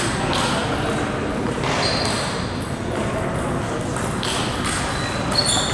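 Table tennis ball clicking off bats and table during match play, with a few short high squeaks in between, in a large hall.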